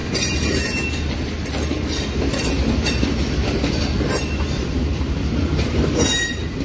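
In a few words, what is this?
passenger train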